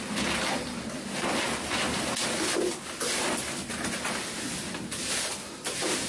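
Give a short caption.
A hand tool scraping, smoothing and tapping wet cement slurry on a bathroom floor, in irregular strokes with frequent short knocks.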